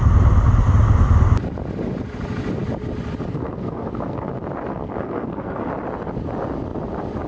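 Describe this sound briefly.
Adventure motorcycle engine running steadily as the bike rides a rough dirt track, heard from the bike's own onboard camera.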